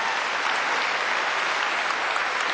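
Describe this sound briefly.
A large audience applauding steadily, a dense even clatter of many hands clapping.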